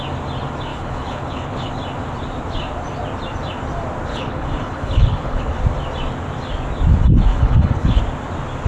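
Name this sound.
bird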